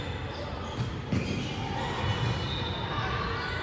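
Volleyball rally in an echoing gym: a sharp smack of a hand on the ball about a second and a quarter in, over a background of court noise.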